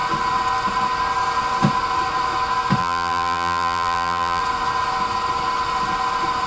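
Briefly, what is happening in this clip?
Steady electric motor hum from a running household appliance, made of several fixed tones.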